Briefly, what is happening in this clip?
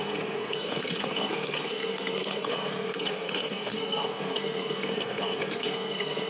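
Computer keyboard keys clicking in short, irregular runs as code is typed, over a steady background hum and hiss.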